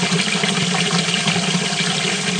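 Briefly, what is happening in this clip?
A thin stream of water pouring off a sandstone rock into a small rock pool, splashing and gurgling steadily.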